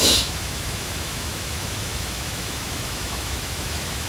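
A single quick sniff just after the start, followed by the steady low hum and hiss of a small room picked up by a phone microphone.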